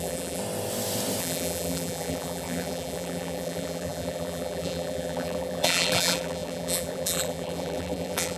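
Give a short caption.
Steel utensils clink a few times.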